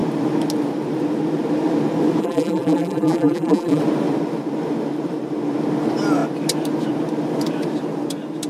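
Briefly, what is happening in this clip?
Twin Pratt & Whitney PT6A turboprops and propellers of a Beechcraft King Air 300, heard inside the cockpit as a steady drone during the landing rollout and taxi.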